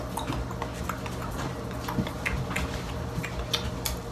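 Scattered light clicks and taps, irregular and more frequent in the second half, with the loudest near the end, over a steady low hum.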